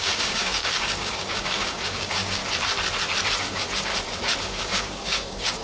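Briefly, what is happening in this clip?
Chicken frying in a stainless steel pot, a steady low sizzle with scattered sharp clicks.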